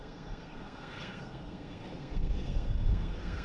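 Steady turbine whine of a parked Boeing AH-64D Apache's auxiliary power unit, running before the main engines are started. Low rumbles of wind on the microphone come about two and a half seconds in.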